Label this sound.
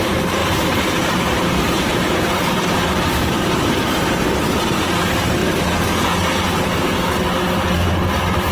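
combine harvester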